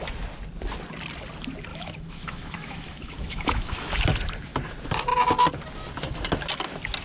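Scattered knocks, clicks and rattles of fishing gear on a small boat (landing-net handle, rods and rod holders) as a catfish is brought into the net, over a low rumble of wind on the microphone. A brief squeak comes about five seconds in.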